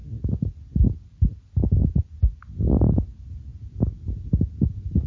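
Dull low thumps of a finger tapping and dragging on a phone's touchscreen, picked up through the phone's own microphone: irregular, several a second. About two and a half seconds in there is a half-second rush of noise.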